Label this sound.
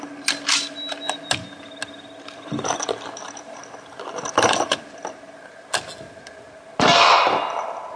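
rifle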